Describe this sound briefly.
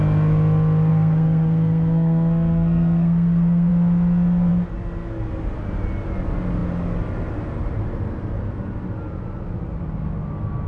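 Air-cooled flat-six of a 1977 Porsche 911 spec race car, heard from inside the cockpit, revving up hard under full throttle with a rising note.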